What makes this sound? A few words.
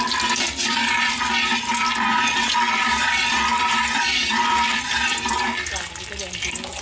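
running water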